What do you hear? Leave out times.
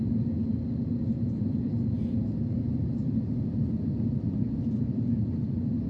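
Steady cabin rumble of an Airbus A320neo airliner descending on approach, engine and airflow noise heard inside the cabin over the wing, with a faint steady high whine above it.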